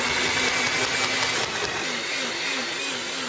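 Countertop blender running steadily, blending a jar of chopped food into a smoothie.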